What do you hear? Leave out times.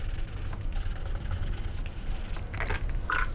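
Faber-Castell Albrecht Dürer watercolour pencil scratching across textured watercolour paper as colour swatches are scribbled in with short back-and-forth strokes.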